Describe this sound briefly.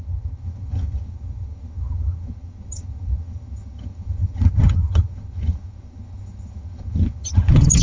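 Black-capped chickadee at a teacup of sunflower seeds.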